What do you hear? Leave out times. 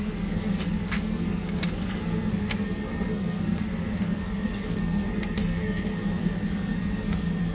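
A steady low mechanical hum.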